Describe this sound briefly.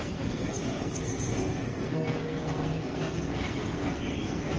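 Passenger train running along the track.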